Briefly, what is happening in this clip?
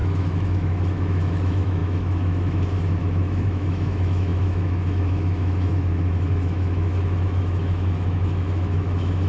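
Tractor engine and sugar-beet harvester machinery running steadily: a constant low drone, heard from inside the tractor cab.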